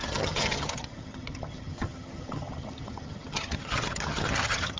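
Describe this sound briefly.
Instant ramen broth boiling hard in a pot, bubbling steadily.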